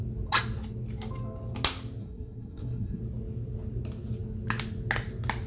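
Scattered sharp clicks and taps of a metal utensil against a plastic measuring cup as thick condensed cream of chicken soup is scooped out, with a cluster of taps near the end, over a steady low hum.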